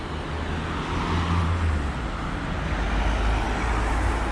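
City road traffic: cars driving past with engine rumble and tyre noise, growing louder over the first couple of seconds.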